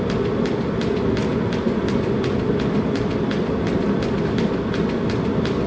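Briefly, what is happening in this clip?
Propane gas forge burner running steadily, an even rushing noise.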